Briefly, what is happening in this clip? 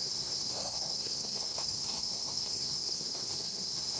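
Crickets and other night insects chirring in a dense, steady, high-pitched chorus.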